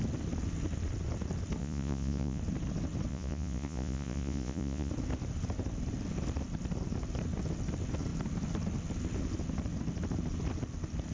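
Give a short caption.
Blériot XI-2 monoplane in flight: its engine running steadily, mixed with the rush of airflow over the airframe and microphone.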